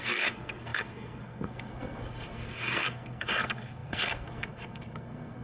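A handful of short scraping swishes, the loudest about half a second in: hands and a tool working in a plastic bucket and against the terracotta while a patch is wetted and readied for repair mortar.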